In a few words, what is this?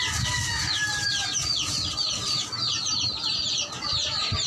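rooster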